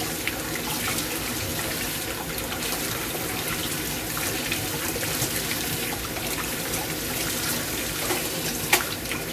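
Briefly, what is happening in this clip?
Kitchen tap running steadily onto dishes in a stainless steel sink as they are rinsed by hand.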